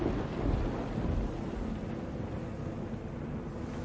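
A deep, noisy rumble with no clear tune, slowly fading, the hiss above it thinning out.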